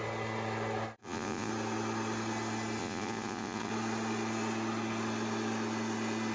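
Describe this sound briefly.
Gas-powered backpack leaf blower running at steady throttle: a constant engine drone over the rush of air from the nozzle.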